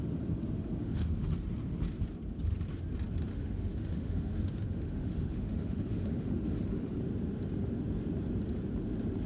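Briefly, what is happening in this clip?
Cabin noise of a Boeing 737 Next Generation airliner touching down and rolling out.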